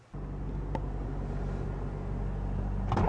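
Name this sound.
car engine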